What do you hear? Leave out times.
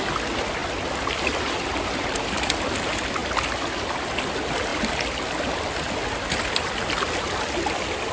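Creek rapids rushing steadily over a shallow rocky bed.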